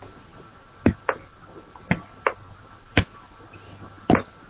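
About seven faint, sharp clicks at irregular intervals from someone operating a computer while setting up a screen share.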